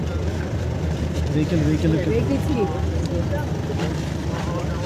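Steady low hum of a car engine idling, with faint, indistinct voices over it.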